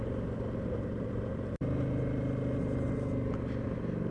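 Motorcycle engine running at a steady, even pitch while riding; the sound drops out for an instant about two seconds in.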